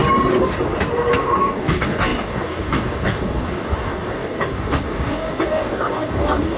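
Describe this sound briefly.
Passenger train running, heard from on board: a steady rumble with scattered clicks of the wheels over the rails.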